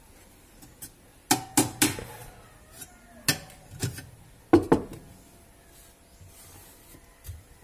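Plastic egg trays knocking and rattling against the incubator's metal tray rails as they are handled: a string of sharp, irregular clacks, some in quick pairs, the loudest around the middle.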